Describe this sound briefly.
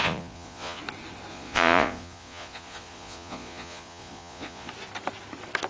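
Scattered small clicks and knocks in a small room.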